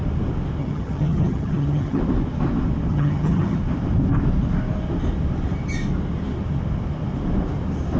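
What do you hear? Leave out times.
Moscow Metro Circle line train running through the tunnel between stations, heard inside the car: a steady low rumble of wheels and running gear.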